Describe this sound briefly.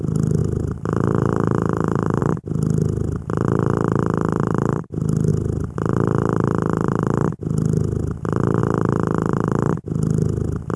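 Domestic cat purring steadily close up, the purr pulsing with its breathing.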